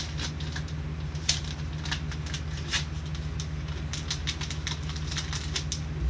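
Light, irregular clicking and crinkling of small objects being handled at a desk, over a steady low electrical hum.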